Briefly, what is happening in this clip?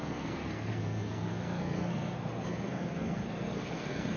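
Road traffic: motor vehicles passing close by with a steady low engine hum over tyre and road noise.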